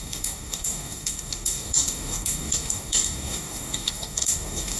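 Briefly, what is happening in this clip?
Irregular light metal clicks and taps of bolts, washers and a socket being handled and threaded in by hand while fitting the head steady bracket on a Harley-Davidson Twin Cam 88 engine.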